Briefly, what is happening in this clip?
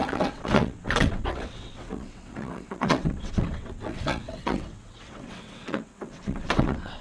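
A quick run of knocks, clunks and rattles from a bus's interior ceiling trim panels being handled and worked loose by hand.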